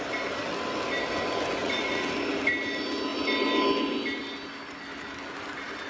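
Lionel O-gauge model train rolling past on the layout track: the diesel locomotive and freight cars make a steady rolling rumble that swells as the locomotive passes closest, about three and a half seconds in, then eases as the cars go by. A single sharp click comes just before the peak.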